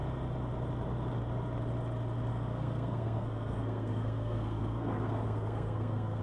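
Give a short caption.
Quad bike engine running steadily while riding a dirt track.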